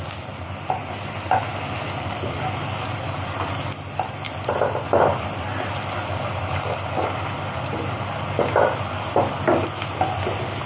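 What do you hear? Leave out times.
Potato-and-breadcrumb patties shallow-frying in hot oil in a nonstick pan, sizzling steadily.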